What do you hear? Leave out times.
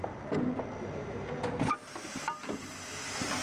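Thimonnier SF10 doypack filling and capping machine running.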